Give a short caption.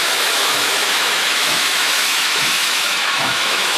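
SE&CR O1 class steam locomotive starting away with its cylinder drain cocks open: a loud, continuous hiss of escaping steam.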